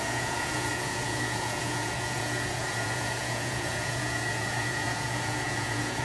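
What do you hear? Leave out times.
Steady whir of an electric blower, with a faint constant high whine over a low hum.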